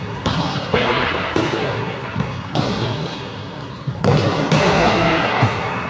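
A futsal ball being kicked and bouncing on a hard sports-hall floor: about six sharp thuds, each with a ringing hall echo. The loudest comes a little after the middle.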